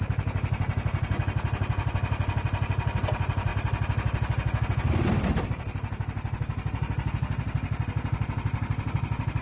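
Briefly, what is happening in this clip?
The engine of a lifted off-road golf cart build running with an even, rapid pulsing beat as the cart creeps along.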